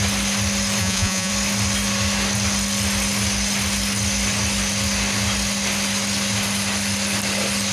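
Handheld electric angle grinder running steadily, with a constant hum, as it grinds down a loom's cam nose (lochis) to smooth and shape it.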